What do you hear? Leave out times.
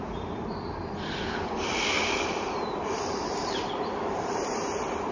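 Steady low outdoor rumble.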